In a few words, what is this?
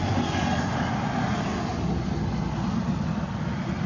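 vehicle engine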